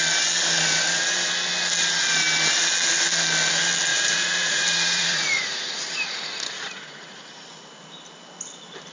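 A small motor whirring steadily with a high whine, then winding down and fading about five and a half seconds in.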